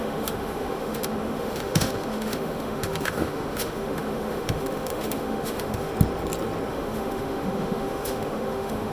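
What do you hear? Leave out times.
A person chewing and biting fried onion rings close to the microphone.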